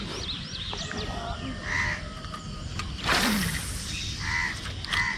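Crows cawing several times, spaced out, with small birds chirping faintly. A single sudden, louder burst of noise about three seconds in.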